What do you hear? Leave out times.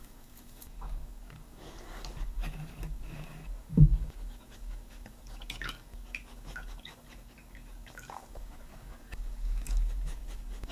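Senior staffy-mix dogs licking, lapping and panting close to the microphone, with small wet clicks and knocks.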